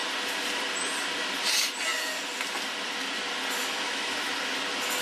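A steady whooshing noise with a faint hum, like a kitchen extractor fan running, with a brief louder hiss about two seconds in.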